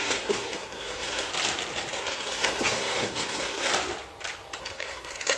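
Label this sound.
rustling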